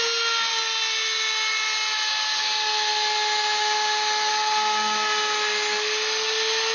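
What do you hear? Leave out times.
Electric power tool's motor running steadily, a high whine whose pitch sags and recovers slightly as it is loaded.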